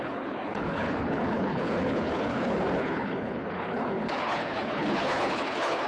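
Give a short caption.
Jet noise from a Eurofighter Typhoon's twin engines in a display pass.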